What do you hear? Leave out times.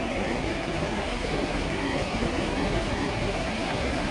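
The Soča river roaring through its gorge below: a steady, even rush of white water.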